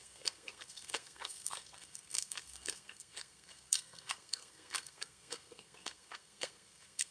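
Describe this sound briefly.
A person chewing and biting into spicy green papaya salad with raw shrimp: irregular crisp crunches and wet chewing clicks.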